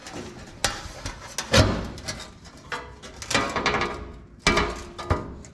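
A new sheet-steel floor pan section clanking and rattling as it is handled and set down on the car body: a series of sharp metallic knocks, the loudest about two seconds in.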